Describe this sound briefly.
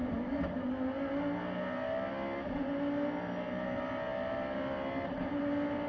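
Onboard sound of an Audi R8 race car's V10 accelerating hard at full throttle.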